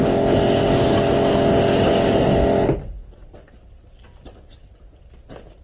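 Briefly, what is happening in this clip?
Pressure washer running, its jet spraying water over a bare engine block with a steady hiss and motor hum.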